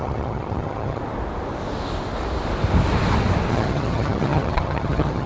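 Steady wind noise. A soft hiss swells about halfway through, and there is a single sharp click near the end.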